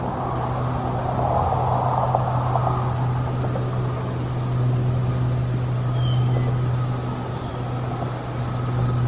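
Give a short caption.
Insects calling in a steady, high-pitched, unbroken chorus.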